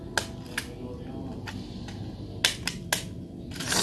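A handful of sharp clicks and knocks from small hard objects being handled, spaced irregularly, with a short rustle swelling near the end.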